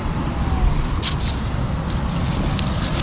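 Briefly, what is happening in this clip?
Scattered light clinks and scrapes of a cast net's chain weights and mesh being handled on sand as fish are picked out, over a steady low rumble.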